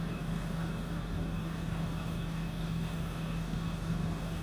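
Tow truck engine running at a steady speed with a constant low hum while it winches a submerged ute out of the water.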